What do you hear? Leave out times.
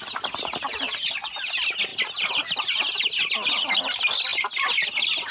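A flock of chickens: a constant dense chorus of chicks peeping, with clucking.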